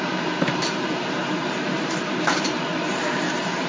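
Small plastic culture vessels and steel forceps being handled, giving a few faint clicks and taps, the clearest about two and a half seconds in, over a steady hiss.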